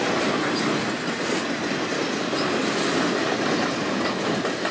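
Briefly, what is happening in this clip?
Freight train cars rolling past close by: a steady loud rumble of steel wheels on rail with clickety-clack over the rail joints.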